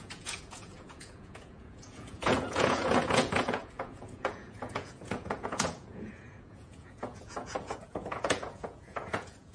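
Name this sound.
bamboo tray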